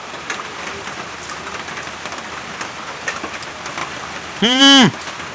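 Steady rain falling on the water of a small concrete fish tank and the vegetation around it, a continuous patter of drops. Near the end comes a single loud pitched call of about half a second, rising and then falling in pitch.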